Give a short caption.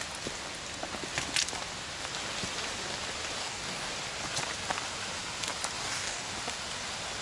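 Steady rain hiss, with a few scattered sharp ticks of drops.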